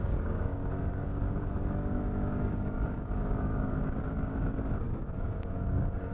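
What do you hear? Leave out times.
Bajaj Pulsar NS200's single-cylinder engine running under way on the road, its pitch stepping up and down with gear changes.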